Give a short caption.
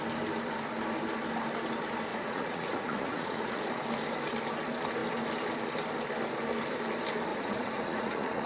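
Bathtub tap running in a steady, unbroken rush of water.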